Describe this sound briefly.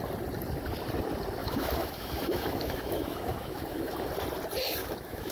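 Choppy, wind-driven water splashing against a kayak hull underway, with wind buffeting the microphone.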